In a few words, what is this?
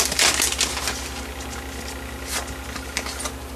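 card pack wrapper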